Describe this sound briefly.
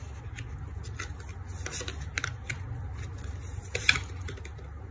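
Tarot deck being shuffled by hand: a string of quick papery rustles and card snaps, thinning out later as cards are laid on the cloth.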